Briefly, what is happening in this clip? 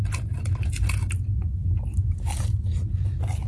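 A person chewing and biting French toast sticks, with many irregular mouth clicks, over a steady low hum.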